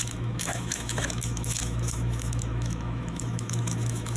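Foil booster-pack wrappers crinkling as they are handled and turned over, a scattered run of short crackles, over a steady low hum.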